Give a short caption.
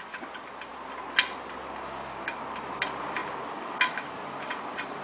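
Engine oil draining from a Yanmar AF333R tractor's engine into a plastic bucket.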